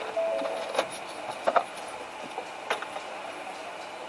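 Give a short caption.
Clicks and knocks of a vehicle door opening and someone climbing out of the cab.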